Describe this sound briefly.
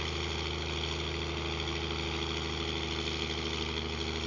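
Fendt Favorit 824 tractor's six-cylinder diesel engine running at a steady speed.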